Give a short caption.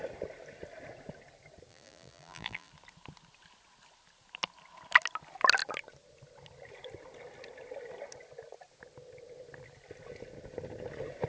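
Muffled underwater sound of sea water stirred by a diving snorkeller: a low, uneven rumbling and gurgling that swells and fades.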